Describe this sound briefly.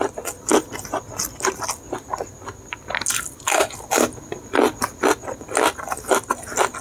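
Close-up chewing and crunching of a mouthful of crispy fried chicken (ayam geprek) with rice and chili sambal.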